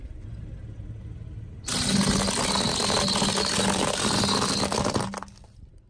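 Car tyre rolling over hollow plastic baby rattle toys, a loud crunching and cracking of the plastic that starts suddenly about one and a half seconds in and stops about four and a half seconds in, over the car's low engine hum.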